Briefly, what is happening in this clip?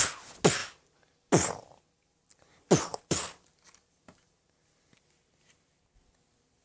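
A person making six sharp, breathy bursts with the mouth, some in quick pairs, after a stretch of softer rustling noise.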